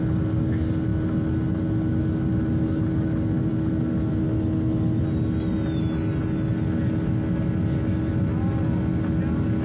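Jet airliner cabin noise during the climb: the engines and rushing air make a steady, loud drone with a constant hum running through it.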